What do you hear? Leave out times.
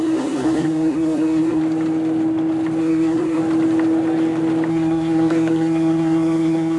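Vintage belt-driven threshing mill running at working speed, a steady droning hum that holds one pitch while sheaves are fed into its drum.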